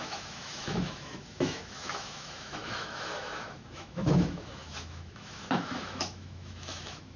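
Cardboard boxes being handled and set down: scraping and rubbing with a few dull knocks, the loudest about four seconds in.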